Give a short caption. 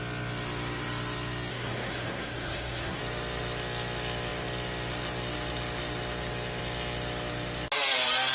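Electric welder arc welding with a steady hum and an even crackle.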